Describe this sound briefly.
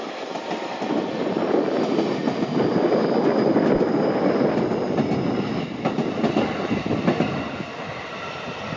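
JR Kyushu 813 and 811 series electric train cars rolling close past, a steady rumble of wheels on rail with a faint high squeal and a quick run of clicks over rail joints. The noise eases.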